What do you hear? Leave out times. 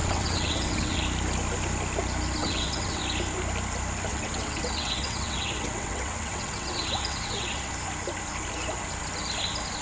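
Steady rush of water trickling through a culvert, with a vehicle passing on the road.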